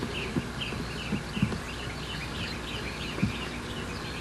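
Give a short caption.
Outdoor ambience of birds chirping.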